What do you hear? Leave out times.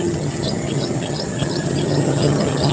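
Insects chirping in a quick run of short, high chirps.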